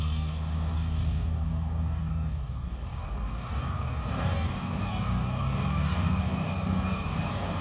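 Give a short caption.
Ford 8340 tractor's six-cylinder turbocharged diesel engine working under load as it drags a rear blade through soil. Its pitch rises and falls as the load and throttle change.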